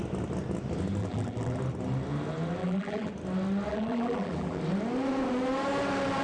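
Drag car's engine under full throttle, its pitch climbing in steps, dropping about four and a half seconds in at a gear change, then climbing again and holding high.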